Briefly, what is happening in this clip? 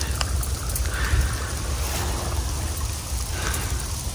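Light rain pattering on the leaves of the forest canopy, a soft even hiss with scattered small drips, over a steady low rumble.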